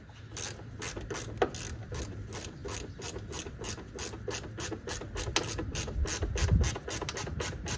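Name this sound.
ratchet wrench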